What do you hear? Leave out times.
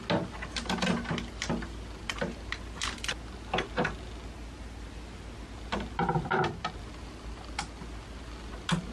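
Irregular clicks, taps and knocks of a vinyl record and a small portable turntable being handled: the record set onto the platter and the tonearm and knobs worked.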